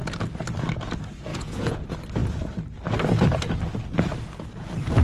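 A freshly caught fish being stowed in a bag on a kayak: rustling and irregular knocks and bumps, with a heavier thump near the end.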